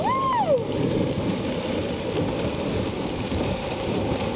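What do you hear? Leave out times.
Heavy rain falling steadily, a continuous hiss of rain on wet ground and running floodwater.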